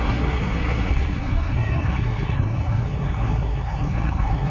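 A vehicle engine running steadily, with an even low hum.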